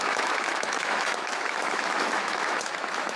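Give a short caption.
Audience applauding.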